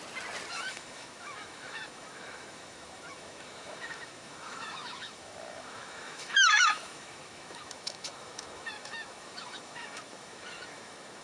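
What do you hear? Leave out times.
Goose call blown in short, loud honking bursts.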